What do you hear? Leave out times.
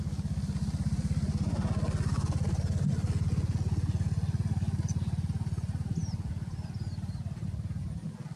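An engine passing by.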